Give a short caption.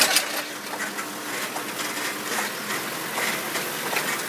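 Engine of a slow-moving work vehicle running steadily.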